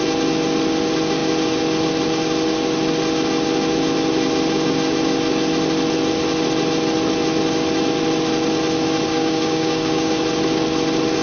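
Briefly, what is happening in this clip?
Robinson R44 helicopter's engine and rotors running steadily in a low hover, heard inside the cabin as an even drone with a few constant tones.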